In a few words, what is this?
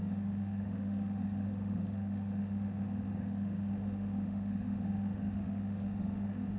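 motor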